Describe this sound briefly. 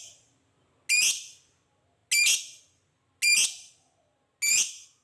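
A lovebird 'ngekek': a long run of loud, shrill, chattering screech calls, about seventeen in all.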